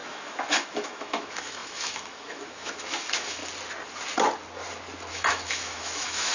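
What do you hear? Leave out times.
Paper being handled and rustled, with scattered small clicks and knocks.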